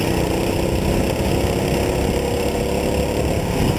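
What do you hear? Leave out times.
Go-kart's small engine running hard, heard on board, its pitch rising and falling again and again as the throttle is opened and eased.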